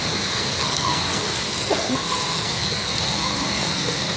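Steady high-pitched insect drone, with short faint chirps repeating about once a second.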